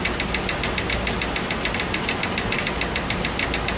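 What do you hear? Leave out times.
A swarm of small moths fluttering in a light and striking a surface, making a rain-like pattering.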